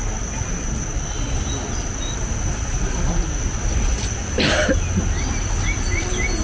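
Steady high-pitched insect drone from the forest over the low background of a crowd walking on a path, with one loud cough about two-thirds of the way through. A few short chirps come near the end.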